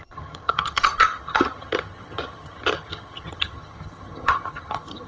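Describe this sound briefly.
Close-up biting and chewing of a hard piece of edible clay.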